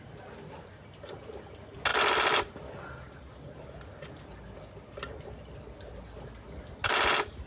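Canon EOS-1D X Mark III camera shutter firing in rapid continuous bursts: two bursts of about half a second each, some five seconds apart.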